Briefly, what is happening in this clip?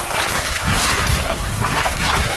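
Kayak paddling: paddle blades dipping and splashing irregularly in the water, with a low wind rumble on the microphone.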